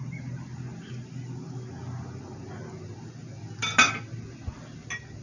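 A kitchen knife clinks against a plate about three and a half seconds in, with a brief ringing, then taps again more lightly a second later, over a steady low hum.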